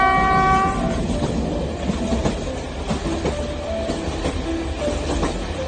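A toy electric train running on plastic track with a steady low rumble and clatter of wheels; right at the start its horn sounds once, a single held tone lasting about a second and a half.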